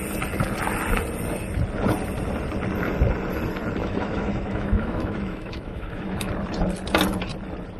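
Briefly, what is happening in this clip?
Mountain bike rolling along a dirt singletrack.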